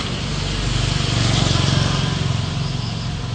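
A motor vehicle going past: a low engine rumble that swells to its loudest about one and a half seconds in, then fades away.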